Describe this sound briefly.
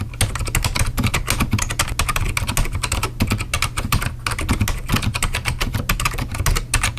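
Continuous typing on a Matias Dvorak Pro keyboard with Matias Quiet Click switches, which are dampened tactile Alps-style switches, under ABS keycaps.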